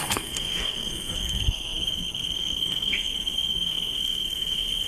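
Steady high-pitched insect drone, one unbroken tone, with a few faint clicks about a quarter second in.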